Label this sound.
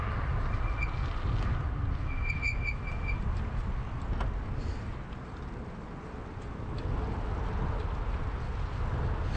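wind noise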